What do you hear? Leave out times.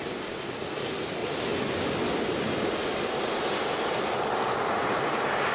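Ocean surf on a beach.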